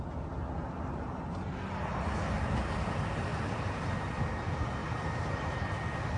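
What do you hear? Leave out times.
Low, steady engine hum of vehicles in slow traffic, heard from inside a car.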